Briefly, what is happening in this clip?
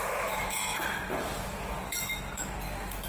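Metal spoon and fork clinking against a ceramic bowl while eating: a handful of short, scattered clinks, some with a brief ring, over a steady low hum.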